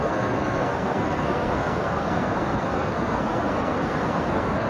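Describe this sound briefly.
Rushing mountain stream, whitewater pouring over boulders.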